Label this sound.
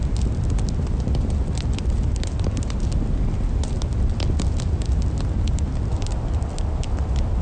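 campfire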